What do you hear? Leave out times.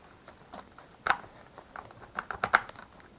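Small clicks and taps of plastic and metal parts being handled as a cable clamp is fitted onto a vacuum cleaner's mains cable and the cable is pressed into the plastic housing.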